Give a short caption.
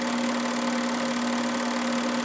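Film projector running.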